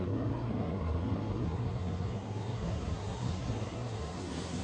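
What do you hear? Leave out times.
Tokaido Shinkansen N700-series bullet train passing through the station at speed without stopping: a loud, steady rush of wheels on rail and air.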